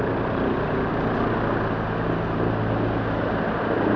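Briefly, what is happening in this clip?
Formation of military attack helicopters flying over, a steady loud rotor and turbine drone.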